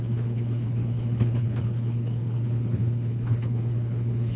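Steady low electrical or fan hum in a lecture room, with a few faint clicks from about one and a half seconds in.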